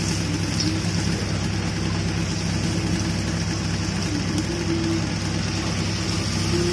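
Golgappa puris deep-frying in a wok of hot oil, the oil sizzling steadily, over a steady low hum.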